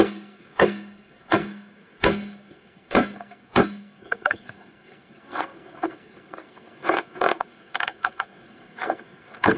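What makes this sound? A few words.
wood chopping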